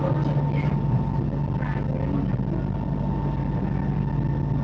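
SMRT metro train running at speed, heard from inside the carriage: a loud, steady rumble with a constant low hum and a thin higher whine over it.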